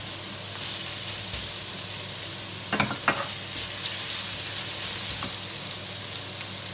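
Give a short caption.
Shredded carrots and mushrooms sizzling steadily in hot oil in a wok.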